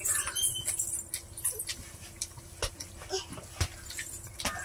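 Close-up eating sounds: chewing and mouth clicks, with soft rustling and a few sharp clicks as fingers mix rice on a banana leaf.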